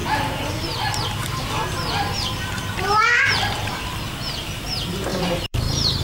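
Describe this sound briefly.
Chickens in a yard.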